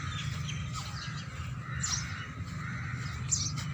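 Birds chirping, with short high calls a few times, over a steady low hum.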